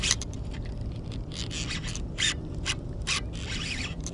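Fishing reel working while a hooked fish is fought: irregular short bursts of ratcheting and scraping from the reel.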